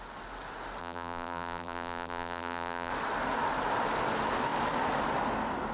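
A motor vehicle passing by, its engine and tyre noise swelling to a peak about three and a half to four and a half seconds in and then fading.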